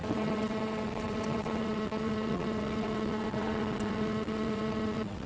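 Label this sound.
electrical hum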